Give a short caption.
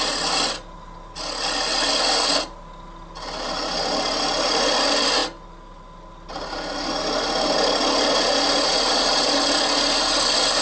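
A turning tool cutting wood on a running lathe.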